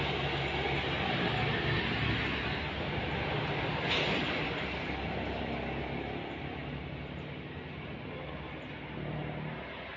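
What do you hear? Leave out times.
Steady mechanical rumble of engine noise, like traffic or a train passing, slowly fading.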